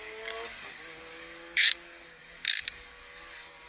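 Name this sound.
vehicle engine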